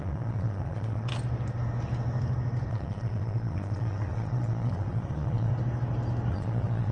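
Steady low background rumble, with one sharp click about a second in.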